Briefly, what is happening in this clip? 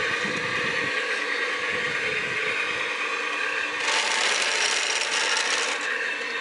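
Radio-controlled Scania Longliner model truck running as it drives along, its drive motor and gearbox giving a steady whine.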